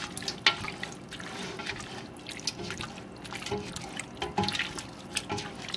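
Silicone spatula stirring oil-and-vinegar-dressed mushrooms in a stainless steel pot: wet, irregular clicks and scrapes.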